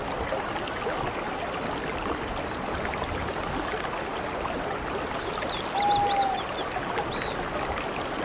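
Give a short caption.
Steady heavy rain falling on dense foliage and grass, an even hiss.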